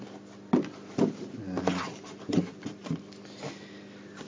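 A cardboard box being handled and its flaps opened. A sharp knock comes at the start, then several lighter knocks, taps and rustles, over a faint steady hum.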